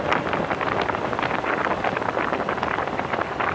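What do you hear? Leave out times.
Wind rushing and buffeting over the microphone of a camera on a motorcycle riding at road speed, a continuous crackly roar with no clear engine note heard through it.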